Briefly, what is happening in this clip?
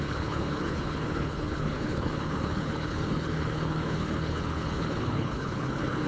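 Yamaha Vixion motorcycle's single-cylinder four-stroke engine running steadily under way, heard from on board the bike.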